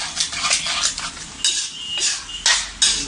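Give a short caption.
Flat metal spatula stirring a thick, wet masala in a metal kadai, with an irregular run of scrapes and clinks against the pan.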